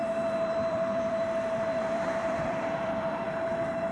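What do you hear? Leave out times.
Budapest tram running along its rails, heard from inside the car.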